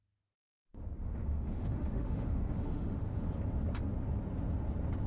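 Silence for about a second, then the steady rumble of road and tyre noise heard inside a car's cabin while driving on a gravel road, with scattered small ticks of gravel against the underside.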